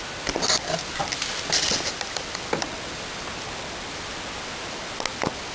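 Candy front-loading washing machine on a delicate silk cycle: a quiet steady hiss with scattered light patters and clicks from the water and drum. Near the end come three sharp clicks, then the sound cuts off.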